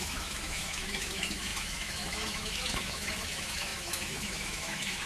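Water running steadily into a concrete fish tank.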